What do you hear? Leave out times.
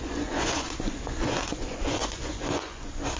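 Close-miked eating sounds: biting and chewing a soft cake coated in green crumbs, with many short wet clicks and smacks from the mouth.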